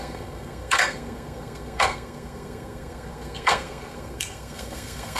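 A computer keyboard key tapped slowly by one finger: single sharp clicks, spaced unevenly a second or more apart, three loud and then two fainter ones.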